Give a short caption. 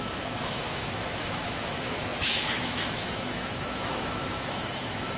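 Automated glue cell running with pneumatic clicks and machine noise.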